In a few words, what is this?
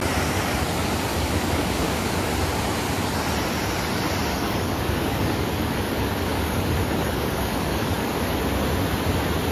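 river rapids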